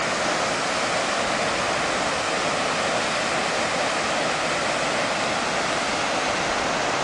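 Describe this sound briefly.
Rushing water of a mountain torrent over rocks, a steady hiss-and-rush.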